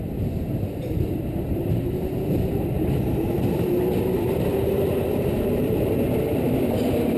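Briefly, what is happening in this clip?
Tobu 8000 series electric train accelerating away from the platform.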